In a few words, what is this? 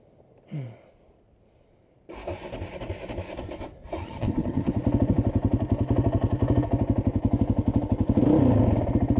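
dirt bike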